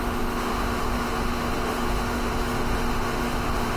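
Steady low electrical hum over a faint even hiss: the background noise of the recording during a pause in speech.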